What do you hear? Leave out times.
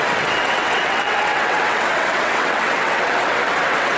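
Large crowd applauding and cheering, with whoops and shouts over dense clapping that rings in a reverberant stone church.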